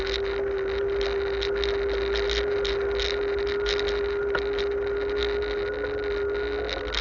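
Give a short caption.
Ride noise from a bicycle-mounted camera while cycling: a steady whine at one fixed pitch, low wind and road rumble, and frequent short rattles and clicks from bumps in the road.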